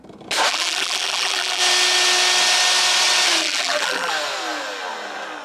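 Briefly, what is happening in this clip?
Ryobi 18V cordless wet/dry shop vacuum switched on with no hose attached, its motor running at full speed with a loud, steady whine.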